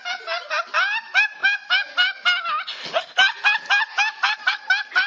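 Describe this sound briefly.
A teenage boy laughing hard.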